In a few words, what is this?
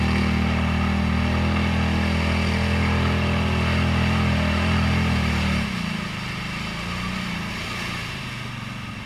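ATV engine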